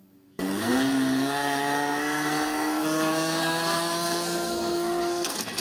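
Radio-controlled model airplane's engine running at a steady high pitch that creeps slowly upward. It stops abruptly near the end, followed by a few sharp knocks as the plane hits the ground.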